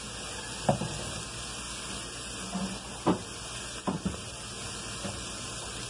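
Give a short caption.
Seasoning sizzling with a steady hiss in a metal pot as it is stirred with a wooden spoon, with a few short knocks of the spoon and of pieces of boiled cow's foot going into the pot.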